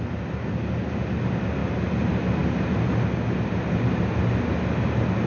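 Steady low drone of a Great Lakes bulk freighter's engines and machinery as it passes, with a rushing haze over it.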